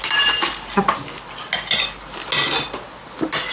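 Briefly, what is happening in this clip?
Metal spoon clinking against a ceramic soup bowl while she eats broth: a series of sharp, irregular clinks.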